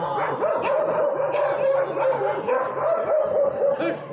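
Several dogs barking and yelping at once, with overlapping calls that rise and fall continuously.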